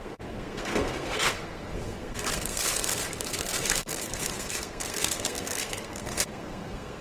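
Clear plastic bag crinkling as hands handle it and pull it about inside a PC case: a short burst a little over half a second in, then a longer run of crinkling from about two and a half seconds in until nearly seven.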